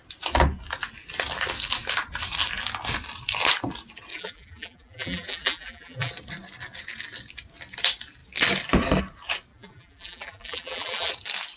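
Plastic shrink-wrap being torn and peeled off a cardboard game-master screen: irregular crinkling and tearing, with a few louder rips.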